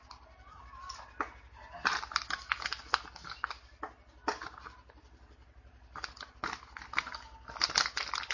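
Small plastic medicine vials being handled and set down one by one on a table: scattered clicks and taps mixed with plastic packaging crinkling, over a low steady hum.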